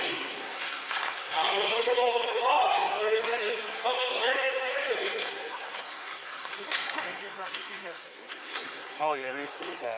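Raised, fairly high-pitched voices calling out in an ice arena, loudest in the first half, with a few sharp knocks about six and a half seconds in.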